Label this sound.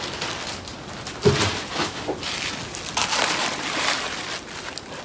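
plastic bag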